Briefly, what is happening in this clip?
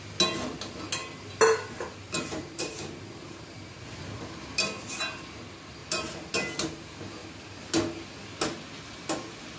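A metal spatula stirring and scraping a pumpkin and fish-head curry in a steel kadai, clinking against the pan again and again, while the food sizzles in the oil.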